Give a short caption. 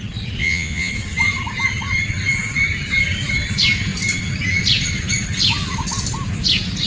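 Wild birds chirping and calling.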